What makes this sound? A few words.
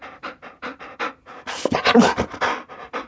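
dog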